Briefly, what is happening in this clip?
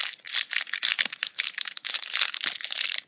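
Foil wrapper of a Pokémon Base Set booster pack torn open by hand and crinkled.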